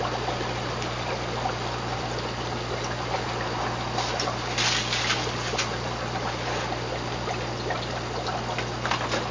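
Steady trickling and bubbling of water as air bubbles rise up an upflow algae scrubber on a small aquarium and break at the surface, over a steady low hum from its pump running on high. A few light clicks come about halfway through and again near the end.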